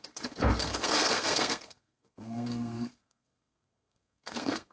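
A person's long, noisy breath out close to the microphone, beginning with a thump of air, followed a moment later by a short, steady hummed 'mm'.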